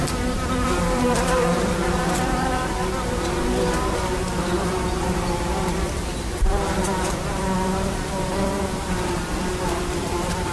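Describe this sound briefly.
A swarm of wasps buzzing continuously, many wing-tones wavering in pitch at once.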